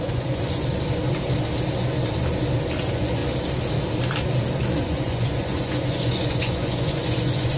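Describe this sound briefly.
Crab pieces frying in oil in a wok: a steady sizzle with scattered small pops and crackles, over a low steady hum.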